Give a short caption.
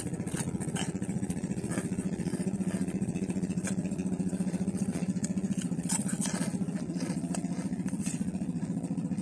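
An engine idling steadily, with a few sharp clicks and crunches from puffed snacks being chewed and picked from the bag.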